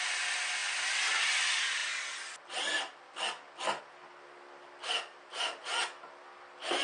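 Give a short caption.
Corded electric drill running into pine boards of a wooden frame.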